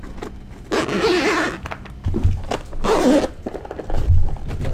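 Zipper on a hard-shell headphone carry case being pulled open in two rasping strokes, about a second in and about three seconds in. A short, loud low thump comes near the end.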